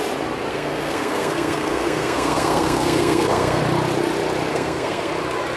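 A motor vehicle's engine passing by, its hum swelling to a peak about three seconds in and then fading.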